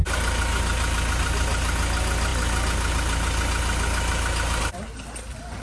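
Steady engine and road noise inside a moving vehicle, with a low rumble and a faint steady whine. It starts abruptly just after a short spoken word and cuts off suddenly about four and a half seconds in, giving way to a quieter outdoor background.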